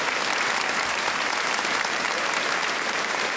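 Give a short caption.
A crowd applauding steadily.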